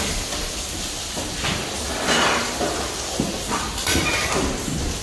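Metal kitchen tongs clinking and scraping against a stainless-steel pot while spaghetti is lifted out and dropped into a frying pan: a few scattered clicks, the sharpest about three and a half seconds in.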